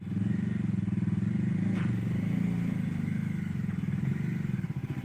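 Bajaj Dominar 400's single-cylinder engine running at low speed with a fast, even exhaust pulse. The sound breaks off for a moment just after the start, then runs on steadily.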